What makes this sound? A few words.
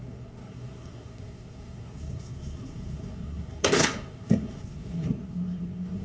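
hair spray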